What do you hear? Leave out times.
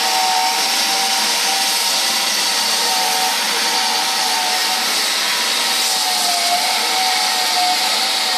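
Walk-behind floor sander with a dust bag running while sanding a solid-wood parquet floor: a steady, loud sanding rush with a wavering motor whine.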